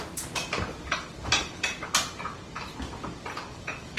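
A can of drained fire-roasted tomatoes being emptied into a pan of sausage: a run of irregular light metal clicks and taps, about a dozen, as the can and utensil knock against each other and the pan.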